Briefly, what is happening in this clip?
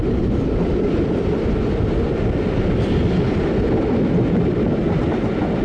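Passenger coaches of a steam-hauled train running at speed, heard from a carriage window. A steady rolling rumble carries light clicks of the wheels over rail joints.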